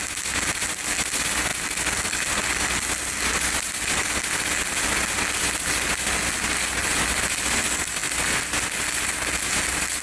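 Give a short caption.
MIG welding arc on steel plate.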